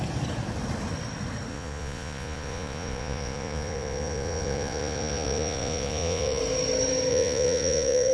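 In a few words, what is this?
truck engine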